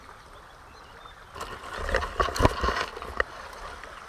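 A burst of close rustling and sharp knocks lasting about two seconds, starting about one and a half seconds in: handling right at the microphone as the angler reaches toward the camera. A faint wash of river water can be heard before and after it.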